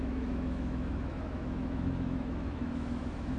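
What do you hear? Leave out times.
Nissan GT-R R35's twin-turbo V6 idling steadily.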